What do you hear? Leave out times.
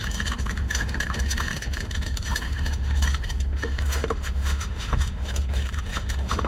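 Labrador retriever crunching dry kibble from a stainless steel bowl, with a dense, irregular run of clicks and crunches as pieces knock against the metal. A steady low hum lies underneath.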